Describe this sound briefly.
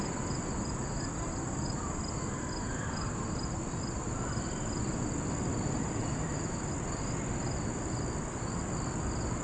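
A chorus of insects in the woods.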